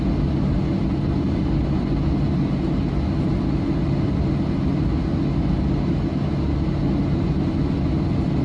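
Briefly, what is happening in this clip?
Cabin noise of a Boeing 737-700 taxiing: its CFM56-7B turbofan engines run at low taxi power as a steady low drone.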